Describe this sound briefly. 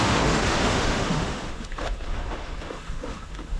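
Whitewater rapids rushing loudly around a canoe.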